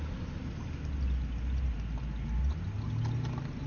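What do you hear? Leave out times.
Marvel Mystery Oil, an oil so thin it is like pouring water, being poured from its quart bottle into an engine's valve-cover oil filler.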